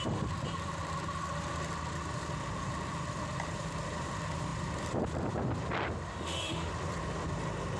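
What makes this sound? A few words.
motorcycle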